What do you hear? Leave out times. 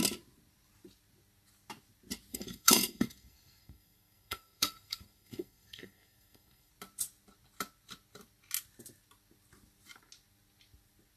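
Hard plastic parts of a Sonoff S20 smart plug's housing and a small screwdriver being handled on a workbench: irregular clicks, knocks and light scrapes as the case is taken apart.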